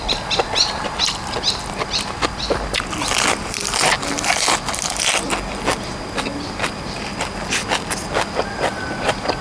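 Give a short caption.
Close-miked chewing of a fresh lettuce wrap with boiled pork uterus.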